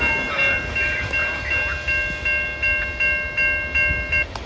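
Railway crossing bell ringing at an even pace of about two to three strokes a second, then cutting off suddenly near the end as the crossing clears. Under it is the low rumble of a freight train's autorack cars rolling away.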